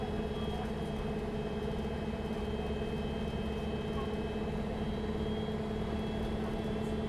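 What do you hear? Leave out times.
Neoplan N4516 Centroliner Evolution city bus's diesel engine running steadily, heard from inside the passenger cabin during a ride.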